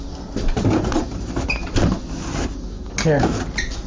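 Kitchen handling noise with two sharp knocks, about one and two seconds in, as things are moved and set down; a man says "Here" near the end.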